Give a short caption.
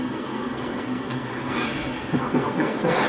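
Steady low background hiss of room tone, with no distinct event.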